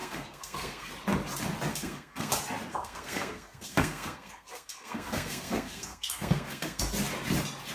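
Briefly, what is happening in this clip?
Dobermanns play-fighting on a padded dog bed: scuffling and snapping with short dog vocal noises, in quick irregular bursts.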